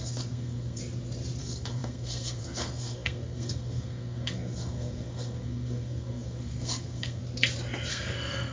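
Light clicks and rustles of alligator-clip test leads being handled and clipped onto a resistor at a bench power supply's output terminals, with one sharper click near the end, over a steady low hum.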